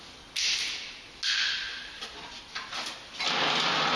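A length of wallpaper rustling as it is handled: two short rustles about half a second and one and a half seconds in, then a louder, continuing rustle near the end.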